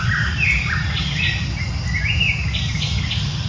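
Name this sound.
birds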